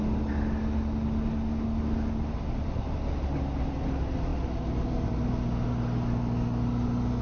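Benelli motorcycle engine running at cruising speed, heard from the rider's seat, with wind and road noise over it.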